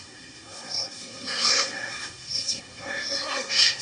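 High-pitched voices calling out twice, about midway and near the end, with a wavering pitch. Under them a short high chirp repeats roughly once a second.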